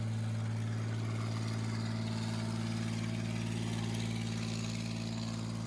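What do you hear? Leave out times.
Ford F-150 pickup's engine held at high, steady revs through a burnout on dirt.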